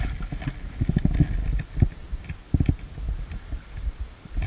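Shallow water sloshing around a plastic sit-on-top kayak hull, with several dull, low knocks spread through it.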